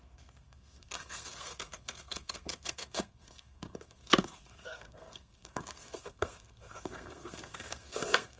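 Packing tape being picked at and torn off a cardboard shipping box, in a run of ripping and scraping noises with one sharp loud rip about four seconds in. Near the end the cardboard flaps are pulled open.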